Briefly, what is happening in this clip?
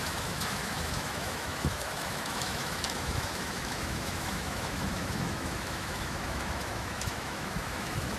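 Heavy rain mixed with hail pelting down steadily in a thunderstorm, a dense hiss with a fine crackle of impacts.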